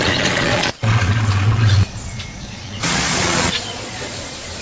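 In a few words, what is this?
cooking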